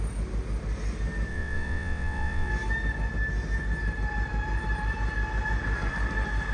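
A ship-to-shore container crane hoisting a loaded twin-container spreader: a steady high whine from the hoist machinery comes in about a second in. It runs over a constant low, rhythmic throb.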